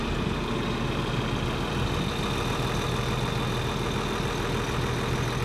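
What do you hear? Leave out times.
An engine running steadily at idle, with an even, unchanging drone.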